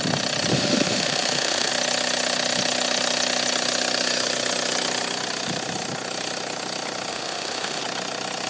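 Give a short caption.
Opel Y20DTH 2.0-litre four-cylinder turbodiesel running steadily at idle.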